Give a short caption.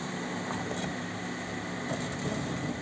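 Suzuki Grand Vitara engine running steadily at low revs as the SUV crawls over rocks.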